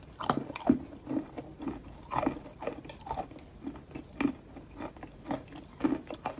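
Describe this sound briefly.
Close-up chewing of a mouthful of wet clay.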